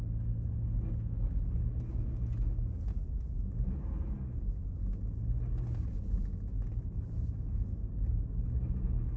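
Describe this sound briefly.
Car engine and road noise heard from inside the cabin while driving slowly over an icy street: a steady low hum whose pitch shifts a little now and then as the engine speed changes.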